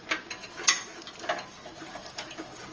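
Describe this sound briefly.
Hands pulling and handling wires inside a sheet-metal street light housing: scattered light clicks, taps and rustles.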